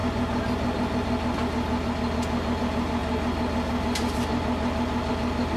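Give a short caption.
Truck engines idling steadily.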